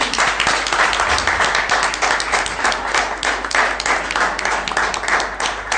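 Applause from a small audience: many hands clapping densely and steadily.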